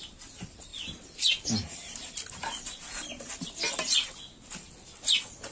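Chickens clucking, with a few short, sharp high calls: the loudest about one and a half seconds in, others around four seconds and near the end.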